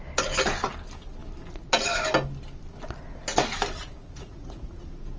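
Metal spatula stirring a thick chickpea and paneer curry in a kadai: three faint stirring strokes about a second and a half apart.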